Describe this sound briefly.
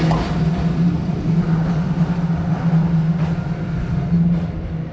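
Keifuku Electric Railroad (Randen) tram on the move.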